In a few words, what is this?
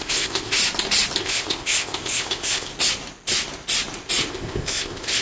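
spray bottle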